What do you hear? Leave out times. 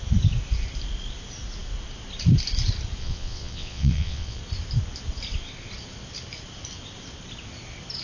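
Swamp-side ambience: a steady high insect chorus.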